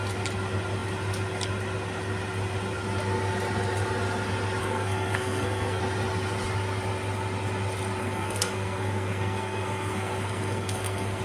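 Vegetables and bean sprouts stir-frying in a pan, tossed with wooden spatulas: a steady frying hiss with a few light clicks of the spatulas, over a constant machine hum.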